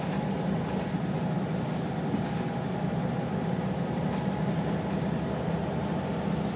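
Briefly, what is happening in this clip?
Wright Solar-bodied Scania single-decker bus under way, heard from inside the passenger saloon: the engine runs steadily under a haze of road noise.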